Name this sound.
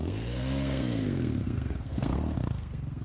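quad bike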